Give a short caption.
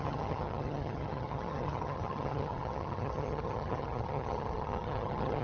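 Steady drone of a vehicle driving, heard from inside the cabin: road and engine noise with a faint steady hum.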